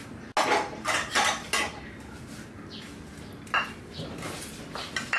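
Kitchen utensils and dishes clattering and clinking: a burst of clatter about half a second in, then single sharp clinks about three and a half seconds in and again near the end, one with a short metallic ring.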